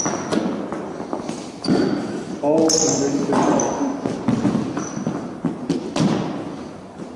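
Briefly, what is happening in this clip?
Futsal ball impacts in a gymnasium hall.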